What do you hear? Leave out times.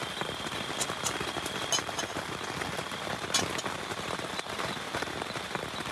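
Heavy rain falling steadily, with many sharp individual drop hits.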